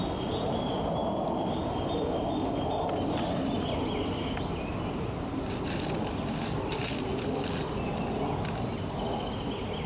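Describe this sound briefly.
Outdoor woodland ambience: a steady low rustling haze.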